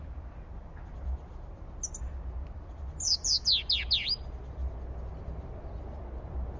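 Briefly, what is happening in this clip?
European goldfinch singing in short bursts of high twittering chirps and trills.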